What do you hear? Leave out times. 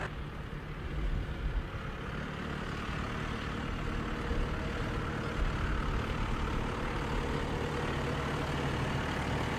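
A John Deere tractor's diesel engine running steadily under load as it hauls a loaded dump trailer across the field.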